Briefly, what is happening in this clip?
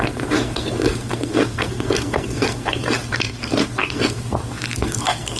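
Close-miked eating: crunchy bites into a crispy breaded fried strip.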